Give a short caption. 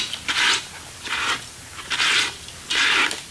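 Bare hand rubbing across the slick, wet inside of a cast iron pot.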